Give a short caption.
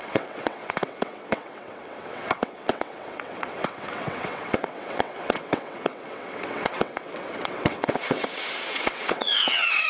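Fireworks going off without pause: a dense run of bangs and crackling from ground fountains and aerial bursts.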